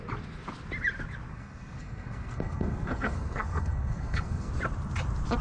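Ducks giving short, soft quacks and clucking calls while they feed at a pile of grain. Two sharp knocks come close together about two and a half seconds in.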